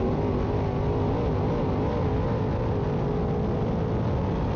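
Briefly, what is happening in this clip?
Several crate late model race cars running on a dirt track, their small-block V8 engines rising and falling in pitch together as the drivers get on and off the throttle.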